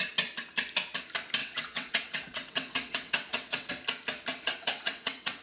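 Wire whisk beating eggs and milk in a bowl, the wires clicking against the bowl's side in a fast, steady rhythm of about six or seven strokes a second.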